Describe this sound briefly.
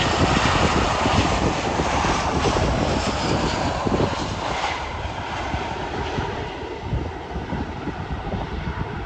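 Twin jet engines of an easyJet Airbus A320-family airliner rushing as it comes in low on final approach to land.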